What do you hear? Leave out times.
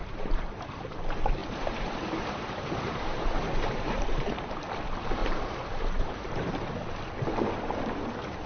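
Calm waves lapping.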